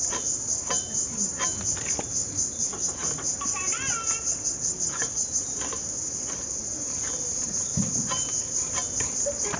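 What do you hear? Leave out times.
A chorus of insects shrilling high-pitched with a rapid, even pulse, over scattered sharp taps and scrapes of a boti blade cutting hilsa fish.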